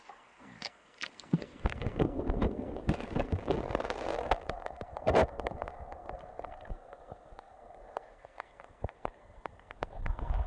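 Water splashing and gurgling around an action camera dipped in and out of a shallow creek, with many sharp pops and knocks against the camera as it moves through the surface. The sound is heard partly from under the water.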